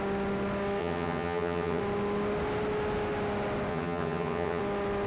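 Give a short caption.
RC airplane's electric motor and propeller whining steadily in flight, heard from an onboard camera with air rushing past, the pitch rising and falling a little with throttle.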